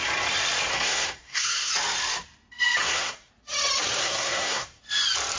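Cordless power driver running in five bursts of about a second each, driving screws to fasten a pine board to wooden rafters.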